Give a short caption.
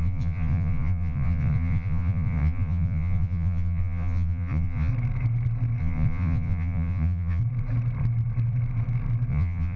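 Steady low droning hum of a bike on the move, picked up by a camera mounted at its back.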